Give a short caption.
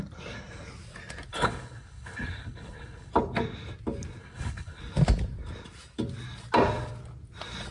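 Irregular metal knocks and clunks, some with a short ringing tone, as a long bar is worked against a new CV axle to push its inner end into the differential.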